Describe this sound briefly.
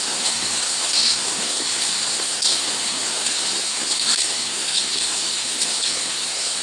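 Footsteps crunching through dry leaf litter at an irregular walking pace, over a steady background hiss and a high, steady insect drone.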